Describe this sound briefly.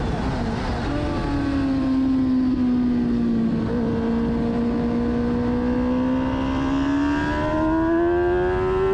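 Onboard sound of a motorcycle engine at full track pace. The engine note climbs steadily under acceleration, dips suddenly at each gear change or braking point (about half a dozen times), and sags through the corners, over a constant rush of wind and road noise.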